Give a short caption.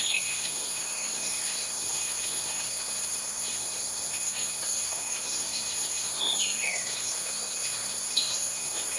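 Steady, high-pitched insect drone, like crickets or cicadas, with birds chirping now and then over it.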